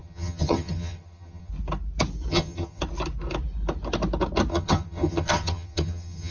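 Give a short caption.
Scattered metallic clicks and clinks of shifter cable ends, linkage and tools being handled.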